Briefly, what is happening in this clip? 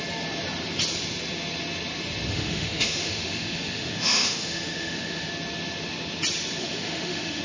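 Steady hum of paper-roll production machinery running.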